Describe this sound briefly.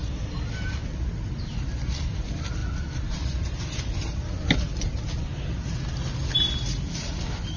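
Hands rustling and crunching dry leaf litter and crumbly soil while pressing turmeric rhizomes into a grow bag.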